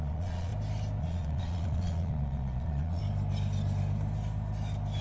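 Crawler bulldozer's diesel engine running steadily with a low, even drone as the dozer crawls along a dirt track.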